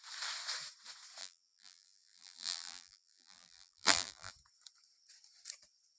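Dry oil palm fronds rustling and crackling in several short bursts, with one sharp knock about three and a half seconds in.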